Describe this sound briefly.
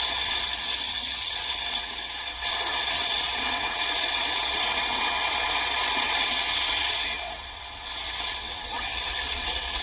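Homebuilt 80-metre regenerative receiver built with 2N2222 transistors, heard through a speaker: steady band hiss and static with a high whistle that slides up and down in pitch as the knob is turned.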